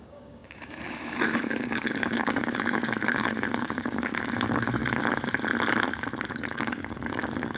Sound effects > Objects / House appliances
Mate, final sound when drinking Argentine mate...
final sound when drinking Argentine mate Recorded with device: Samsung Galaxy A26 Natural sound, unprocessed.
Mate-tee, Argentina, Mate, Uruguay